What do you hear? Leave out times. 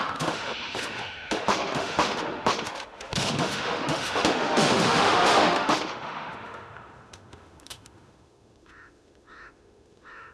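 Sustained revolver gunfire in a shootout.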